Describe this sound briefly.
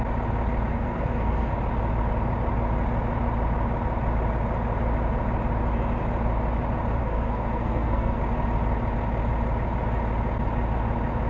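Heavy engine idling steadily, with a constant low rumble and a steady whine.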